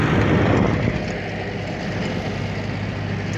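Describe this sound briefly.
Ford farm tractor engine running steadily while driving a 6-foot rotary brush hog mower through grass.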